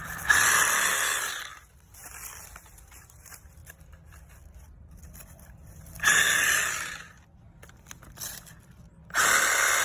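Compact Milwaukee cordless reciprocating saw running in short bursts as it cuts through soft elephant ear stems at the base of the plant. It runs about a second and a half starting just under half a second in, again for about a second around the middle, and then starts again near the end and keeps running, with faint rustling between the bursts.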